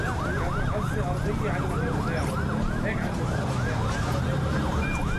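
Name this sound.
siren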